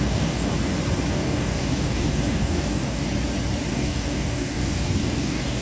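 Centroid A560XL CNC machining center boring out a cylinder of an aluminum Ford Coyote V8 block: the spindle runs steadily under a constant hiss of flood coolant spraying onto the work.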